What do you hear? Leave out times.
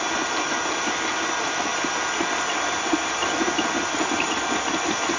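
KitchenAid stand mixer's motor running steadily at high speed, driving the food processor attachment's slicing disc, a whirring hum with a steady whine.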